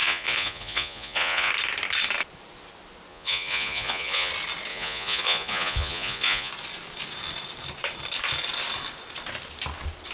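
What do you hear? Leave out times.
Small toy spinning top whirring and clattering on a hard floor.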